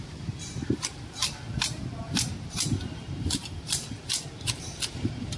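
Long-bladed manual hedge shears snipping through a leafy hedge: a quick, even run of sharp blade clicks, about two to three a second.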